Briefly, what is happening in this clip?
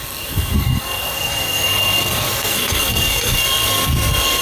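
Robotic milling spindle running on marble: a steady high whine over a hiss, with a few low thuds.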